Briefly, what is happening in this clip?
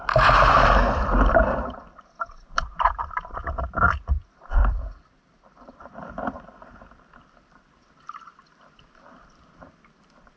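Water sloshing and gurgling as a diver moves through shallow water, with knocks and low rumble from the camera being handled.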